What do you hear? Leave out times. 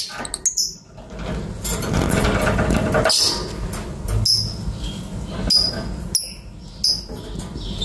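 Lovebirds chirping: short, sharp high chirps scattered throughout.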